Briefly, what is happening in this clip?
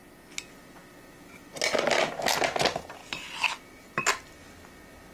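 Kitchen work sounds.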